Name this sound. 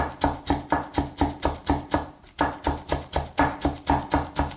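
knife chopping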